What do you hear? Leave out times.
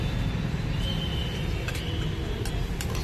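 Steady street traffic rumble.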